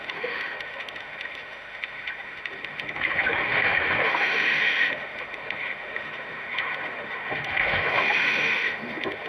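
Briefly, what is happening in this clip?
Scuba regulator exhaust bubbles from a diver breathing underwater.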